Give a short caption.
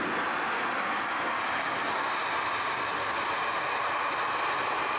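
Boeing 777-300ER's twin GE90-115B turbofan engines running loud and steady as the airliner rolls out along the runway just after touchdown.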